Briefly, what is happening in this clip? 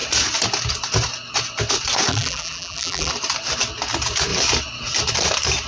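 Irregular clicks and crackles of clear plastic lure packaging being handled and opened by hand.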